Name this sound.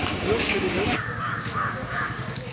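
crow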